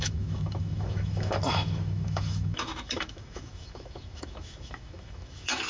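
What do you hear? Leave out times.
Scattered metal clinks and knocks of a Haldex all-wheel-drive pump being rocked back and forth by hand to work it loose from its housing.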